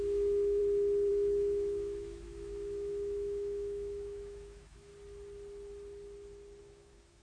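Crystal singing bowl ringing out on one pure, steady tone that swells and sinks in slow pulses about every two and a half seconds while fading away.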